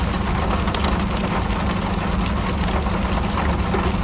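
A steady low mechanical hum with no change in pitch or loudness.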